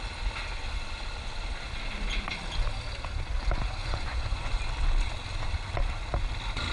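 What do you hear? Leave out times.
Motorcycle riding.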